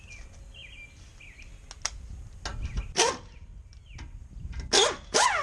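Cordless impact wrench with an 11/16-inch socket run in short bursts to loosen the front brake caliper guide-pin bolts, about three seconds in and again around five seconds in; the last burst winds down with a falling pitch as the trigger is let go.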